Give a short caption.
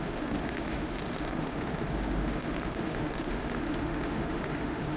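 A thin stream of hot water from a drip kettle trickling steadily onto ground coffee in a paper filter, wetting the grounds for the bloom.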